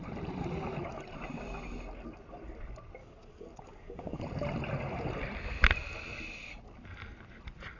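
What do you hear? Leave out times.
Scuba diver's regulator breathing, heard underwater through a GoPro housing.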